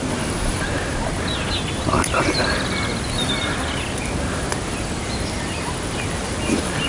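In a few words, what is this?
bird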